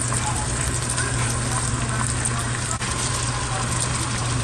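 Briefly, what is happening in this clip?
Pieces of elk meat sizzling as they fry in hot oil in a stainless steel wok, a steady hiss.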